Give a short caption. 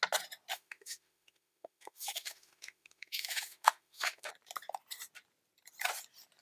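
Plastic battery cover of a hobby RC transmitter being slid back into place and the transmitter's plastic case handled: scattered small clicks and scrapes.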